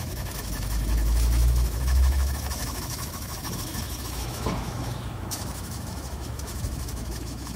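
Broad tip of a permanent marker rubbing over aluminium foil as lines are drawn, faint. A low rumble swells about half a second in and fades by about two and a half seconds in.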